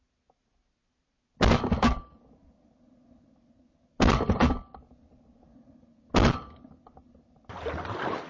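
Shotgun shots in three quick volleys: a cluster of two or three about one and a half seconds in, another cluster about four seconds in, and a single shot about six seconds in, each dying away quickly. Near the end, a steady wash of moving water around a kayak.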